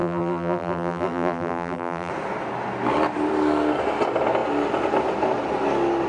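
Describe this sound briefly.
Tuned Alfa Romeo Giulia's engine and exhaust pulling alongside: a steady drone.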